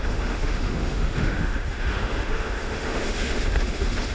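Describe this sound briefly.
Wind buffeting an action camera's microphone over the tyre and chassis noise of a mountain bike being ridden on a dirt trail.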